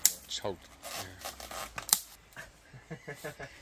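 Someone clambering out through a window frame: two sharp knocks and some scraping against the frame and brickwork, with short bursts of a man's voice in between.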